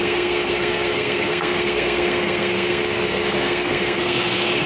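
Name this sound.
table saw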